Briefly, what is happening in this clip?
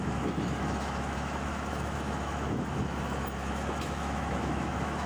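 A 2002 Dodge Ram's 24-valve Cummins 5.9-litre turbo-diesel straight-six runs at a steady drone, working under load as it tows a trailer carrying a dozer of about 22,000 lb.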